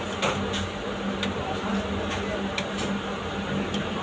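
Wide-format copier humming steadily as a large drawing sheet feeds through it, with one sharp click about half a second in and a few fainter ticks after.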